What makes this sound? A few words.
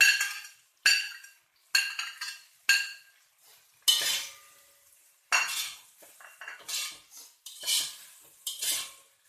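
wok and spatula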